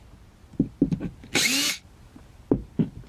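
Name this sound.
cordless drill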